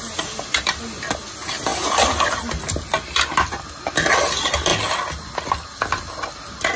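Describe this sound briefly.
A metal spoon stirs chunks of meat in a thick masala and yogurt gravy in a stainless steel pot, clinking and scraping against the sides at irregular moments, with wet stirring noise in between. This is the curry base being fried with the yogurt.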